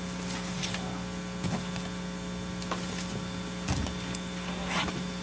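Steady low electrical mains hum on the chamber's microphone feed, with a few faint scattered knocks and rustles.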